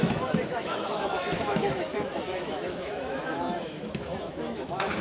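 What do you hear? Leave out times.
Futsal ball being kicked and bouncing on a sports-hall floor, with players' shouts echoing in the large hall.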